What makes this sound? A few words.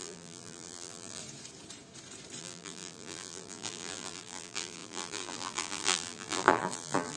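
plastic film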